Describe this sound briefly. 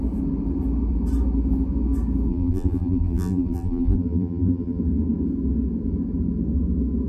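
Gas torch flame running with a steady, deep rumble.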